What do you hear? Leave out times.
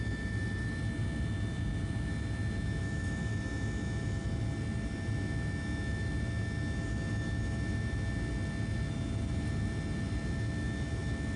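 Boeing 737-800's CFM56-7B turbofan engines at takeoff thrust, heard from inside the cabin over the wing: a steady loud rumble with a constant high whine from the fan.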